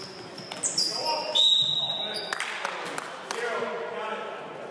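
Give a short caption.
Basketball game on a gym court: a bouncing ball, short high sneaker squeaks and players' shouts ringing in a large hall.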